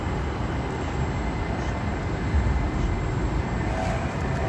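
Steady low rumble of city background noise, with no distinct strikes or calls standing out.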